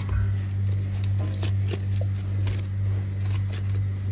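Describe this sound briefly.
Hands kneading dough in a metal bowl: soft, irregular squishes and slaps of the dough.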